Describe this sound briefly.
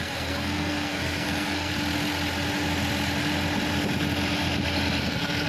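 Sonalika DI-50 RX tractor's diesel engine running under load as it works through a flooded paddy field, with a steady droning tone over its running; it grows louder toward the latter half.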